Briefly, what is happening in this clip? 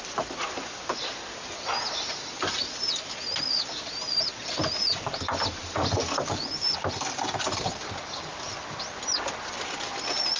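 Domestic tumbler pigeons in a loft. Short high chirps repeat throughout.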